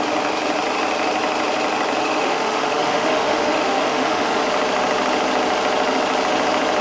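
Sewing machine running fast and steadily while free-motion quilting a small meander stitch, stopping suddenly right at the end.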